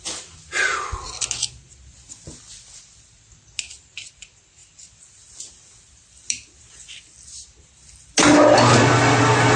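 A few light handling clicks, then about eight seconds in a metal lathe is switched on and runs steadily, a motor hum with belt and gear drive noise, its spindle turning but not yet cutting.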